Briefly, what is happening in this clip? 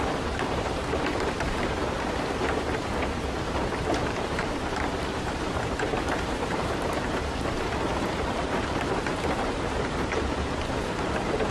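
Steady rain falling, an even hiss dotted with scattered drop ticks.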